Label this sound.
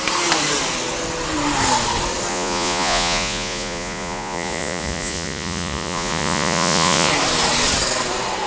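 kart engine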